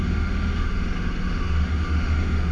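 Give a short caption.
Vehicle engine running while driving, over a steady low rumble, its pitch rising and falling several times.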